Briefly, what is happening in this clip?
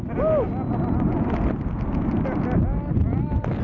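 Freefall wind rushing and buffeting over the camera microphone during a tandem skydive.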